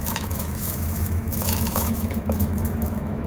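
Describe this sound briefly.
Strands of turquoise chip-bead necklaces clicking and rattling against each other as they are handled and pulled from a jewelry box drawer, in light irregular clicks over a steady low hum.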